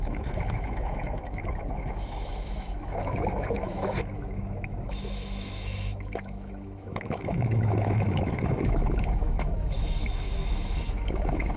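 Scuba diver breathing through a regulator underwater: short hissing inhalations, and a louder rumbling gurgle of exhaled bubbles about two thirds of the way through.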